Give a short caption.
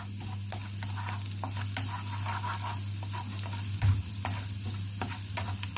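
Chopped garlic sizzling in hot oil in a frying pan, stirred with a wooden spatula: a steady sizzle with frequent sharp clicks and scrapes as the spatula strikes the pan.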